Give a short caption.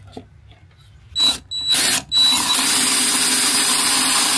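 Scattered clicks, knocks and handling noises.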